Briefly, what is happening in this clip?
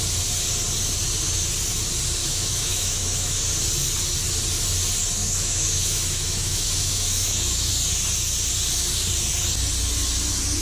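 Steady hiss of a gravity-feed paint spray gun's air, spraying metallic base coat onto car body panels, with a steady low rumble beneath.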